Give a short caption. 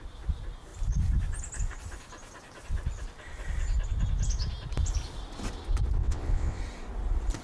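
Small birds chirping on and off in short high calls over gusts of low rumbling noise, with a couple of sharp clicks.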